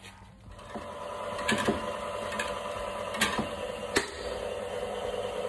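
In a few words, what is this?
stand mixer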